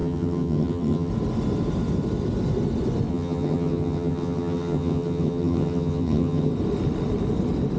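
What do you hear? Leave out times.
Motorcycle on the move: wind rushing over the camera's microphone, with the engine running steadily underneath.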